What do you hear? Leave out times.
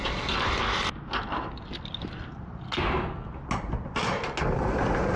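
A run of clunks and knocks.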